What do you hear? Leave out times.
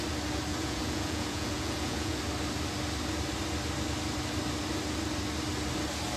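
Jeanologia laser denim-finishing machine running while it engraves a design into denim: a steady mechanical hum with a held tone over an even rush of machine noise.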